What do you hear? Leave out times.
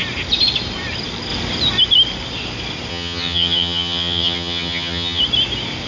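Wild birds chirping and singing in many short phrases, one after another, over a steady faint background hiss.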